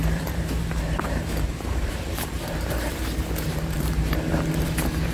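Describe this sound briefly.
Footsteps on a dry dirt forest trail with a few sharp knocks.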